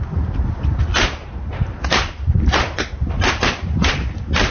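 Pyrotechnik P.Schickl-Pyrofex Höllen Donner six-bang firecrackers (class 2 friction-lit bangers) going off: a run of about eight sharp, loud bangs at uneven intervals, beginning about a second in and running into the next second.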